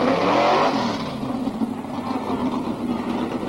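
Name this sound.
fire truck engine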